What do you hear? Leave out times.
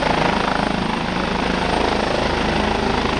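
Airbus H135 helicopter hover-taxiing at low height.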